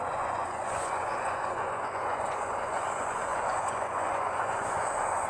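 Red-and-white electric commuter train approaching along the tracks: a steady rushing noise that grows gradually louder.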